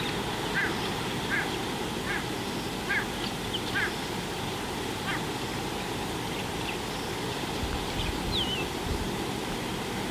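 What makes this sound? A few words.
goose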